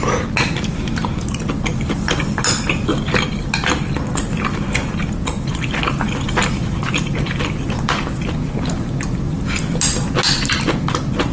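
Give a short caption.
Eating sounds of someone chewing tteokbokki, the chewy Korean rice cakes in spicy sauce.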